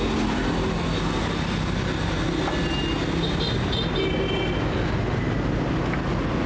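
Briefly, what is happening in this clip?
Steady din of street traffic.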